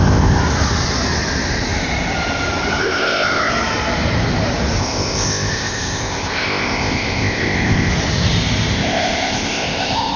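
Electric go-karts running around an indoor track: a steady din with motor whines that rise and fall in pitch as the karts speed up and slow down, the clearest rising whines about eight and a half seconds in.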